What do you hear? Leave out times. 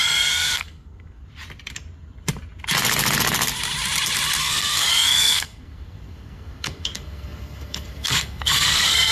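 Milwaukee cordless impact driver running in three bursts, the motor whine rising as each one spins up, as it unscrews the cylinder head bolts of a Honda GX160 engine.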